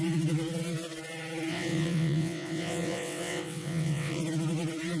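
Electric power grinder running, grinding down cured thickened epoxy and a fiberglass core repair. It makes a steady motor buzz with a hiss over it, and its loudness wavers a little as it works.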